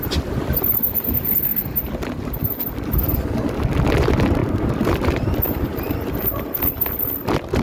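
Wind buffeting the microphone of a moving bicycle, over the rumble of its tyres on the road, with a few sharp knocks and rattles, the loudest about three and a half seconds in.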